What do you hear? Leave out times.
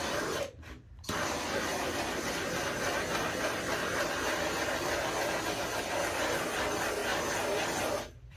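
Handheld gas torch running in a steady hiss, burning off the alcohol left on the freshly painted surface.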